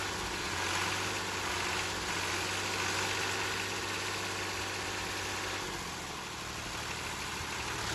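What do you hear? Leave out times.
Ghazi farm tractor's diesel engine running as it tries to drive out of deep mud, the rear wheels sunk in and churning.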